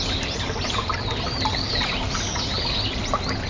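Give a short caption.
Shallow stream trickling and splashing over mossy rocks, with many birds chirping and singing continually over it in quick, high chirps.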